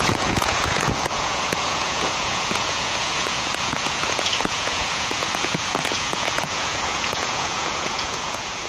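Muddy floodwater rushing in a torrent down a hillside channel, a loud, steady rush of water with many small sharp cracks and ticks through it. It fades a little near the end.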